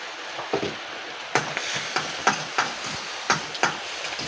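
Metal ladle clinking and scraping against a steel wok as egg is scrambled in it, a couple of light taps and then quick clinks about three a second from one and a half seconds in, over a steady hiss.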